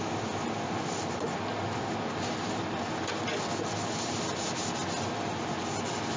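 Hands working over a plastic RC truck body, a steady rubbing sound, with one sharp click about a second in and two lighter knocks a couple of seconds later.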